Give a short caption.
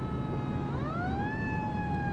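Fire engine siren over steady traffic noise.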